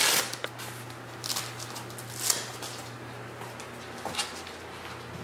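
A few scattered rustles and sharp taps as a dog moves about on a hardwood floor, over a steady low hum.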